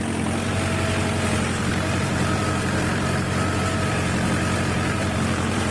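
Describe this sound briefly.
Mahindra Novo 655 DI tractor's diesel engine running steadily under load while pulling a plough through the soil.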